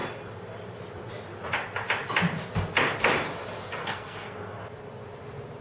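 A series of sharp knocks and clatters: one loud knock just after the start, then about a dozen quicker clicks and knocks in an irregular cluster in the middle.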